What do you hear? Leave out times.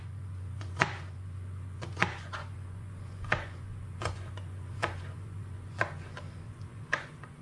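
Kitchen knife chopping garlic cloves on a plastic cutting board.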